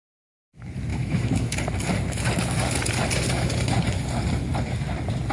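A horse's hooves stepping on loose arena dirt as it moves around on a lunge line: soft, irregular knocks over steady low background noise, starting about half a second in.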